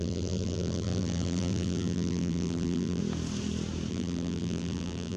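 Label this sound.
vehicle engine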